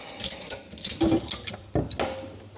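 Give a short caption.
Ratchet strap being worked, its metal hook and ratchet making a string of irregular sharp metallic clicks.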